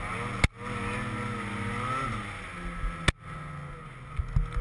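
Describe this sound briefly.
Ski-Doo Tundra Xtreme snowmobile's 600 E-TEC two-stroke engine running under a working throttle, its pitch rising and falling again and again.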